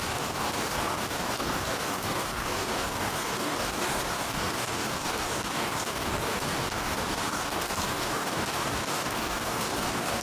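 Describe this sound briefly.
Steady rain falling on a surface, with scattered sharp drop hits.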